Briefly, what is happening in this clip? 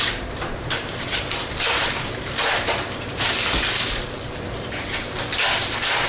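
Trading cards being handled and sorted by hand: irregular swishes, slides and light crinkles of card stock.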